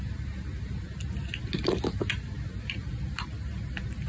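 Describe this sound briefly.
Clear glycerin soap being sliced with a thin utility-knife blade.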